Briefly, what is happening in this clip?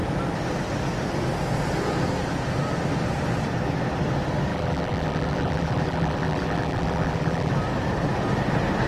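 Diesel locomotives at the head of a freight train running as they creep toward the platform, their engine sound growing louder as they near.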